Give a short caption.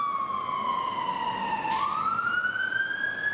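Fire-engine sirens one after another.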